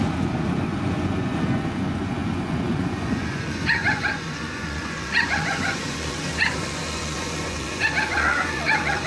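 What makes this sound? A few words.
dog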